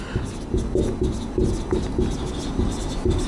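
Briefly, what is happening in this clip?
Marker pen writing on a whiteboard: faint, irregular taps and scratches as each letter is stroked out.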